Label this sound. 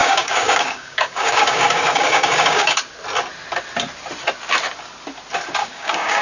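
sewing machine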